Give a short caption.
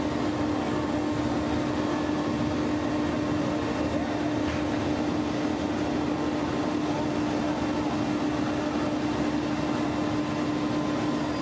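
Heavy diesel machinery running steadily at constant speed: a continuous hum with one strong steady tone over a broad rushing noise, never changing in pitch or level.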